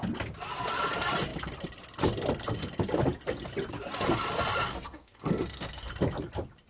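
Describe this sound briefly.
Shimano Biomaster 10000SW spinning reel cranked in irregular bursts, its gears whirring and clicking as braided line is wound in against a heavy fish on the line.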